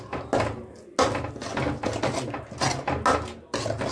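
Steel ladle scraping and knocking against a metal kadhai while thick masala paste is stirred and fried (bhuna), with several sharp clacks between softer scrapes. A steady low hum runs underneath.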